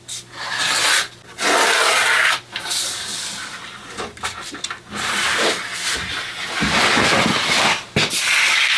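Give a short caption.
Pencil scratching marks onto wooden boards along a thin wooden pattern, in a series of short scraping strokes with pauses between, and a few sharp clicks of small tools being set down.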